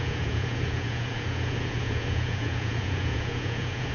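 Steady low hum with an even hiss underneath, constant throughout: the background noise of the recording microphone.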